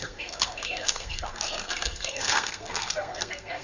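Plastic-foil wrapper of a Panini Prizm basketball card pack crinkling and tearing as it is ripped open, loudest about two and a half seconds in.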